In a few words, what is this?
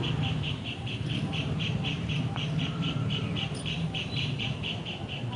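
animal chirp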